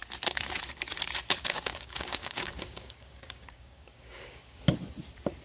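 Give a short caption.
Magic: The Gathering booster pack wrapper being torn open and crinkled by hand.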